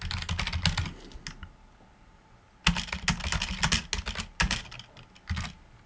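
Typing on a computer keyboard: two quick runs of keystrokes with a pause of about a second between them, then a last stray key or two.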